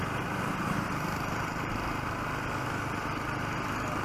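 Motorcycle engine running steadily while riding, a constant hum with no change in speed.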